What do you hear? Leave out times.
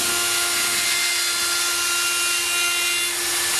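Handheld electric plunge router running at full speed and cutting aluminium profile.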